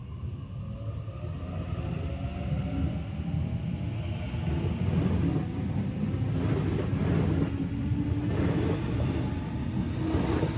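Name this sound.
electric train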